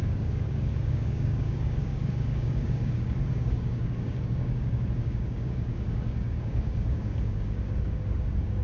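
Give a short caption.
Car engine and road noise heard from inside the cab while cruising and gradually picking up speed: a steady low rumble.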